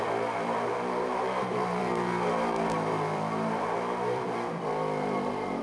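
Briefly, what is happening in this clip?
50cc Redcat youth ATV engine revving.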